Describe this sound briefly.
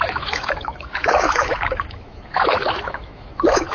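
Kayak paddle strokes.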